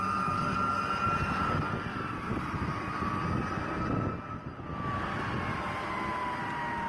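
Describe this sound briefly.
Emergency vehicle sirens passing: a slow wail rising and falling.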